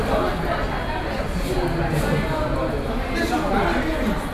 Wujiaochang, Shanghai - Fast-food restaurants
In the underground mall, Fast-food restaurants(KFC), Binaural recording, Zoom H6+ Soundman OKM II
Yangpu, Shanghai, China, 21 November